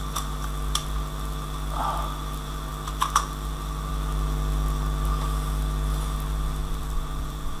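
Steady electrical hum on the recording microphone, with a few sharp computer keyboard keystrokes, about three in the first half.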